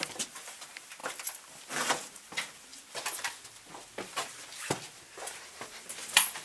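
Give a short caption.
Footsteps and scuffs on rock with frequent short knocks, under indistinct voices of people nearby, all sounding close and boxy in a narrow rock-cut tunnel.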